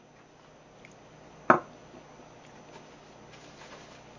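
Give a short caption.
Kitchen knife blade patting and tapping a mound of minced sardine namerou against a wooden cutting board to shape it.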